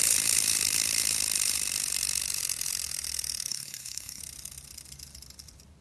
Small motor; close
Small water toy motor running and fading out
small-motor, toy